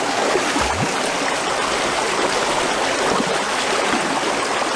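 River water flowing steadily, with a couple of brief splashes, one about a second in and another just past three seconds.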